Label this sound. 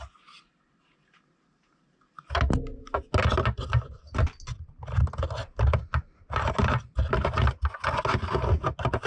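plastic toy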